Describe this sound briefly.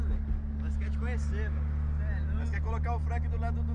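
Engine of a modified car heard from inside the cabin while driving.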